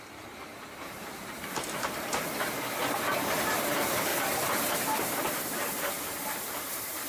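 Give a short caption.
Saddle tank steam locomotive running light, approaching and passing close by. Its wheels clack over the rail joints as it goes by, over a hiss of steam, and the sound fades as it moves away.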